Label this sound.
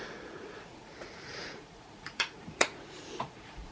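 laughter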